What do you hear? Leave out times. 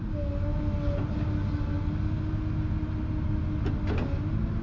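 Komatsu PC220 LC tracked excavator working: its diesel engine runs steadily under load.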